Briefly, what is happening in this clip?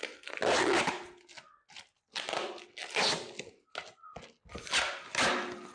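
A small taped cardboard box being torn open by hand: a string of loud ripping and cracking bursts from the tape and cardboard, with short pauses between pulls.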